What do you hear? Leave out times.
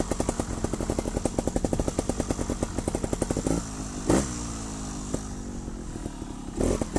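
Trials motorcycle engine running at low speed with repeated blips of the throttle, its pitch rising and falling several times.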